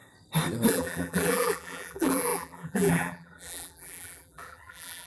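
A man coughing and clearing his throat, about four short bursts, then quieter breathing.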